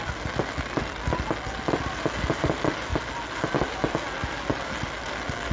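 Fireworks crackling overhead: a dense, irregular stream of sharp pops and cracks from crackling shells over a steady hiss.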